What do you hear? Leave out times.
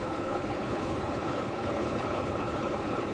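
Long-distance electric train running at speed on high-speed line, heard from inside the driver's cab: a steady rumble of running noise with a steady high whine held over it.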